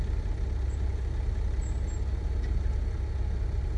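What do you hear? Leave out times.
Heavy diesel engines running steadily: first a dump truck idling as its tipper body empties.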